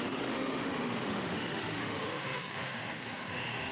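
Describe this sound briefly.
Automated side-loading recycling truck pulling up, its engine rising and falling in pitch.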